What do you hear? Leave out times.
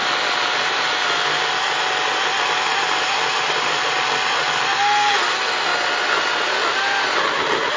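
Echo DCS-5000 56V battery chainsaw with an 18-inch bar running steadily under load as its chain cuts down through a large log: a steady electric motor whine over the chain's cutting noise, its pitch dipping briefly a few times.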